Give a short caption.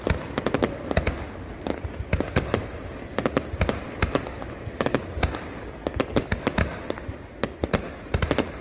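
A fireworks display: aerial shells launching and bursting in quick, continuous succession, with bangs and crackling all through. Crowd voices sound under the explosions.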